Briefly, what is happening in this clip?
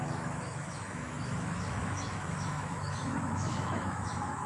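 Outdoor ambience: small birds chirping in short calls again and again over a steady low hum that swells and fades.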